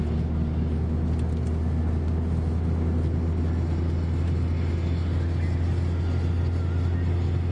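Steady low drone of a car's engine and tyres, heard from inside the cabin while driving along a snow-covered road.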